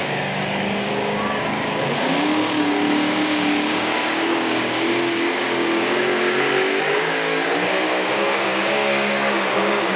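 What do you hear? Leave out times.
Supercharged engines of super modified two-wheel-drive pulling trucks.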